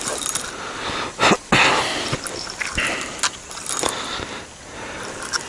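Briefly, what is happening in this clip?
Reeling in a hooked burbot on a spinning rod and reel.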